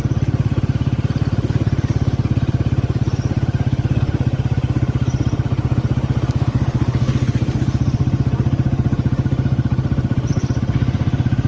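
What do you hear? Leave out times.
Motor vehicle engine running at a steady cruising speed, with tyre and road rumble, while driving along a forest road.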